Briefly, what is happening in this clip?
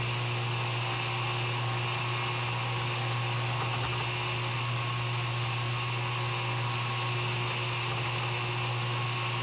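RC swamp buggy's electric drive running: a 3900 kv brushless inrunner motor on a 4S LiPo, geared 3.6:1 to a 9x9 propeller, giving a steady drone.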